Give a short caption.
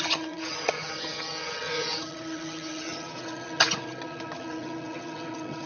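A trowel scraping and slapping through wet cement mortar in a plastic basin as it is mixed: a quick, uneven run of scrapes and clicks.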